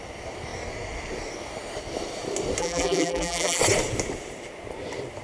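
Movement noise on a body-worn camera: rustling and scuffing as the wearer moves. A run of sharp clicks comes about three seconds in, and a loud scuffle just before four seconds as the camera swings upward.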